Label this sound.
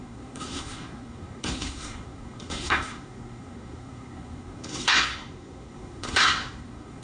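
knife chopping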